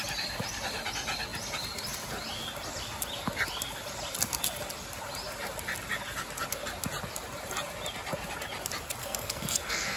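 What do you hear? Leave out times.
Shiba Inu panting steadily, with scattered small clicks.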